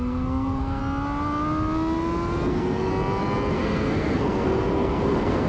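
2021 Honda Fireblade SP's inline-four engine accelerating hard in one gear, its pitch rising slowly and steadily, with heavy wind rush over the microphone.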